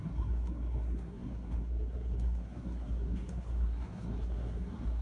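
Keikyu new 1000 series (1800 subgroup) electric train running, heard inside the lead car: a steady low rumble of wheels on track that swells and eases slightly.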